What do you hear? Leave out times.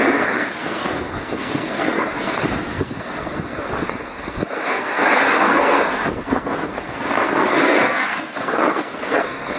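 Wind rushing over the microphone while riding downhill.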